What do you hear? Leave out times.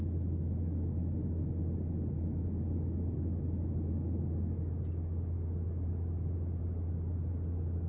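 Boeing 737-800 cabin noise in flight: a steady, loud low drone of the engines and airflow over the fuselage, heard from a window seat.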